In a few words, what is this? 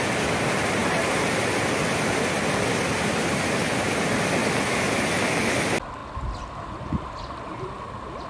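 floodwater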